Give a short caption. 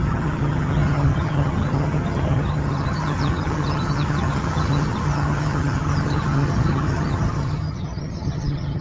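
Outdoor ambience of small birds chirping over a steady low background rumble.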